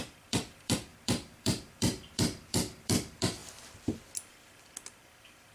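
Small hammer tapping a steel pin into the lower tang assembly of a Winchester Model 94AE, the part resting on a wooden block: about ten even strikes, roughly three a second, then two lighter taps.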